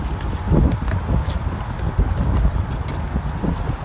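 Footsteps on wooden pier boards: a run of irregular soft thumps as people walk along the deck.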